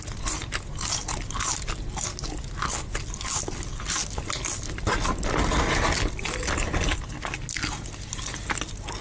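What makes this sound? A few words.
chewing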